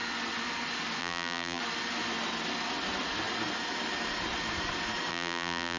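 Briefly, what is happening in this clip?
Milwaukee M18 cordless electric chainsaw cutting through a knotty hemlock log.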